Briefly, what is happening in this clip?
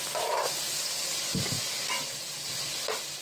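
Curry-powdered mixed vegetables sizzling as they sauté in hot oil in a pot, with a utensil scraping and clacking against the pot as they are stirred.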